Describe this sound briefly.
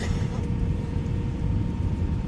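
Airbus A320 cabin noise during landing: a steady low rumble of engines and airflow with a faint steady whine over it.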